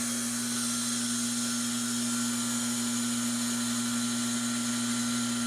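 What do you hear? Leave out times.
Trane heat pump outdoor unit running in forced defrost.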